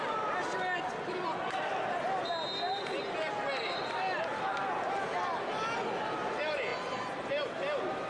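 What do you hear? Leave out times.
Many voices shouting and calling out over one another across a large arena: spectators and matside coaches yelling during a wrestling bout.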